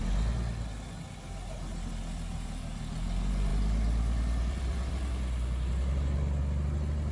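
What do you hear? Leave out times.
Heavy diesel engine of earth-moving machinery running steadily, its low engine note shifting a little in pitch.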